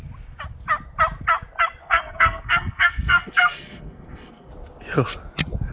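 Turkey call yelping a fast run of about a dozen loud hen yelps, each note falling in pitch, with a turkey answering the calling.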